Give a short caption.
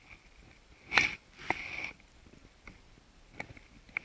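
Fly line being handled and drawn in by hand in a small boat.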